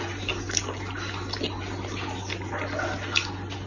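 A person chewing a bread-and-lettuce sandwich with her mouth close to the microphone: soft, wet mouth clicks and smacks, a couple of them sharper, over a steady low hum.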